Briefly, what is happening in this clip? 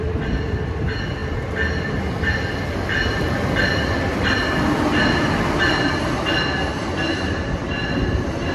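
Amtrak Northeast Regional train pulling into the station, its locomotive and coaches rolling past with a rising rumble.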